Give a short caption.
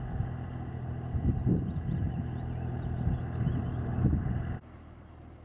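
Tractor engine running loud and steady as the tractor passes close by.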